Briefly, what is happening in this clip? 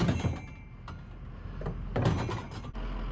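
A few sharp knocks and clunks, like a vehicle door and gear being handled.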